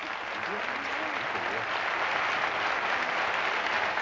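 Studio audience applauding steadily, a dense even clapping that holds at one level, with faint voices showing through about a second in.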